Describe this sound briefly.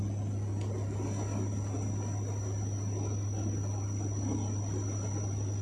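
Propeller airliner in flight heard from inside the cabin.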